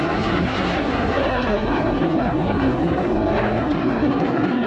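Single-engine F-16 fighter jet flying past overhead: loud, steady jet engine noise.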